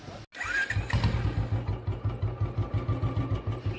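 Motorcycle engine coming in about half a second in and idling with an even, rapid thump, about seven beats a second.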